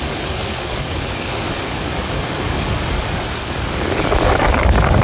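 Steady rush of storm wind, then from about four seconds in, stronger gusts buffeting the microphone with a low rumble, getting louder.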